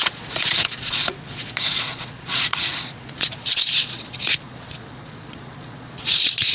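Encon Rattan ceiling fan's 188 mm King of Fans motor running on medium speed with a faint steady hum. Louder irregular clicks and short rustling hiss bursts lie over it, heard several times.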